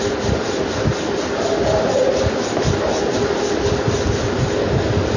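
Wooden rolling pin rolling back and forth over a stack of dough rounds on a wooden board: a steady rubbing with soft, irregular knocks as the pin strokes.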